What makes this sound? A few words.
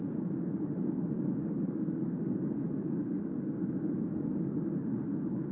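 space heater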